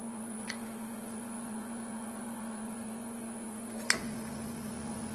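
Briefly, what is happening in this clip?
Eillert G4400 belt slicer humming steadily.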